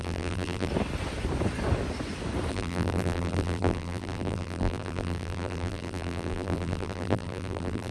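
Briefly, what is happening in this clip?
Passenger train running along the track, heard from on board: a steady rumble of wheels on rail with irregular clacks over the rail joints, and wind noise on the microphone.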